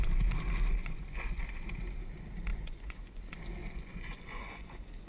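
Downhill mountain bike riding a dirt forest trail: wind buffeting the camera microphone and the bike rattling over the ground, with scattered ticks and knocks. Loud at first, the noise dies away over the next few seconds.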